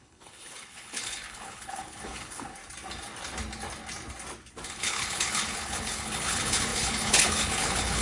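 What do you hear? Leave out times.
Schwinn air-resistance exercise bike being pedaled.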